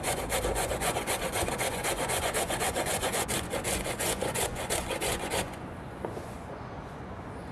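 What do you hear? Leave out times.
A vegetable peeler scrapes along a carrot.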